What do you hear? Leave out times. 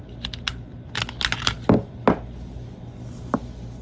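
Hands handling a wireless mouse and an AA battery taken from its battery compartment: scattered sharp plastic clicks and knocks with a brief scrape.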